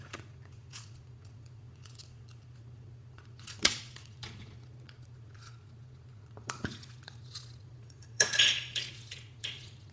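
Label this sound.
slime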